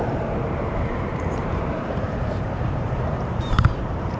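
Steady low rumble with one sharp knock about three and a half seconds in.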